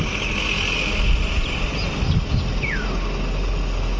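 Outdoor town ambience: a low steady rumble with an even hiss, and a few short falling bird chirps around the middle.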